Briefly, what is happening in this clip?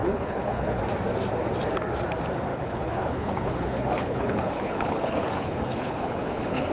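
Large crowd of marchers: a steady murmur of many low voices and movement, with no single voice standing out.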